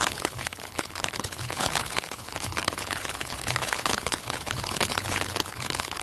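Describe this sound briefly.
Steady rain: a dense patter of raindrops falling close to the microphone.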